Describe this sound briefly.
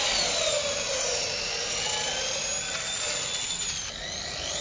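Electric hand drill boring screw holes through a wooden frame strip. Its motor whine rises and falls in pitch as the speed and load change.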